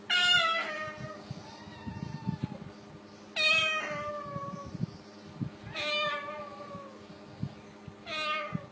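A cockatoo mimicking a cat's meow: four drawn-out meows a couple of seconds apart, each falling in pitch.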